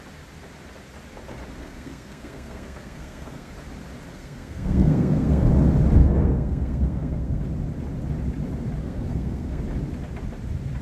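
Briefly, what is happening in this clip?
Steady rain falling on trees and foliage.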